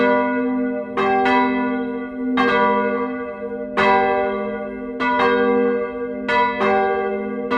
Manual ringing of the two bells of the Genval church. These bells are poor quality and one is cracked.
Rixensart, Belgium, 14 August 2010